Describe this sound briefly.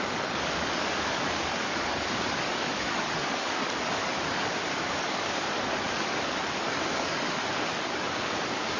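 Creek water rushing and splashing over rocks in a shallow rapid, a steady, unbroken rush.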